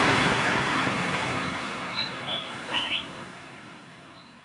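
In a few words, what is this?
bird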